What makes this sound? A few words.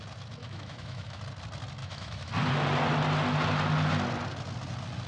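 dragster engine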